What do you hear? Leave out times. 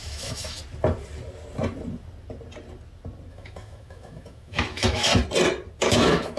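A piece of card being cut to size by hand.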